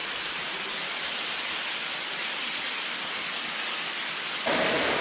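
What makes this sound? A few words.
water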